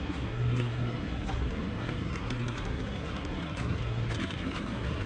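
Creek water running: a steady rush with fine crackling, under a low hum that comes and goes.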